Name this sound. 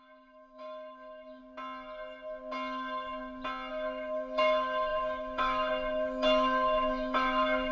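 church bell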